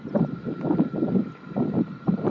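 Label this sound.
wind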